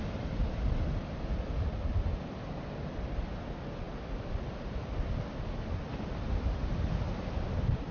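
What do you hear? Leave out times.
Baltic Sea surf washing up the beach in a steady rush.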